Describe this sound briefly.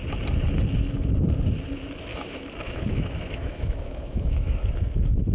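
Mountain bike riding fast down a dirt trail: tyre noise over dirt and loose stones with wind on the action camera's microphone, rising and falling with speed, and a few sharp knocks from the bike over bumps.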